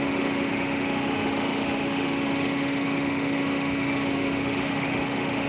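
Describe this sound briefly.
Frontier OS23 portable bandsaw mill cutting a black cherry log: its 10 hp 306cc Briggs & Stratton engine runs steadily under load as the band blade saws through the wood.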